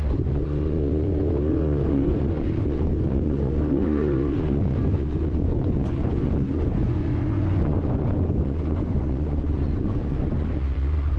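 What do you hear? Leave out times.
Yamaha Ténéré 700's parallel-twin engine running under way on a dirt track, heard from on the bike, its revs rising and falling constantly with throttle and gear changes.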